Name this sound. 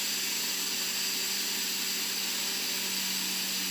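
hum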